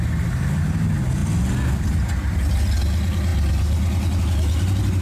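Rock buggy's 7.3-litre diesel engine running hard under throttle as it climbs a rock ledge, its pitch rising and dropping back about a second in.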